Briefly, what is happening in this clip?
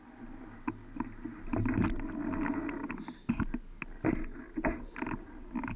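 Mountain bike rolling over a sandy trail.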